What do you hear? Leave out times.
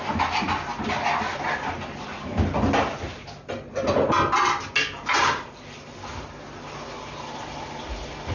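Dishes and pots being handled at a kitchen counter: intermittent clinks and knocks of crockery and metal.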